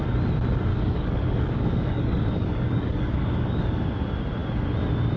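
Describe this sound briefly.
Honda motorcycle cruising on the highway at about 90 to 105 km/h: the engine drones steadily under heavy wind rush on the phone's microphone, with a faint high whine wavering above it.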